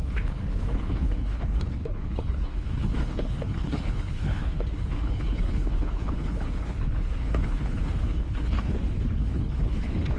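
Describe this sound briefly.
Wind buffeting the microphone of a camera on a Trek Remedy mountain bike descending fast on a dirt singletrack, a loud, steady rumble. Through it run the knobbly tyres on the dirt and frequent short knocks and rattles of the bike over roots and bumps.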